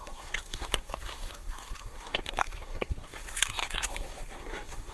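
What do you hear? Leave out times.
Frozen matcha ice being bitten and chewed: a steady stream of sharp crunches and cracks as chunks are bitten off and ground between the teeth, over a steady low hum.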